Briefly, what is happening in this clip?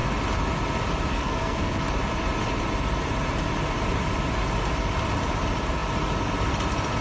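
Green sand mixer running steadily as it churns foundry sand: a constant low rumble with a steady whine on top, unchanging throughout.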